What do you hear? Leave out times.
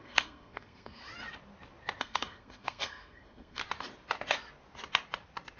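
Irregular sharp metal clicks and ticks, some in quick runs, from pliers handling a small microwave-oven turntable motor.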